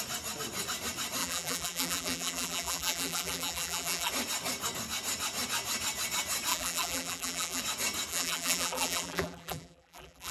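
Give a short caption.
A hand hacksaw cutting through the metal rear axle of a Wilesco model steam traction engine, in quick, even back-and-forth strokes.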